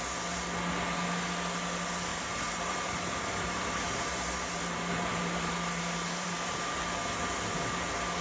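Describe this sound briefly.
CNC mill spindle running a small end mill through an aluminum part, with a steady hum and a constant hiss of coolant spray.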